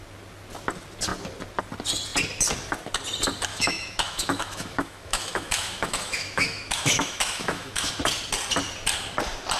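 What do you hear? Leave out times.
Table tennis rally: the ball clicking off the rackets and the table in quick succession.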